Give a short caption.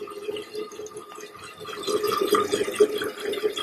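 A sharp click.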